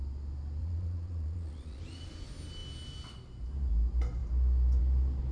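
Cordless drill motor spinning up with a rising whine, then running steadily for about a second and a half before stopping; a sharp click follows about a second later, over a steady low rumble.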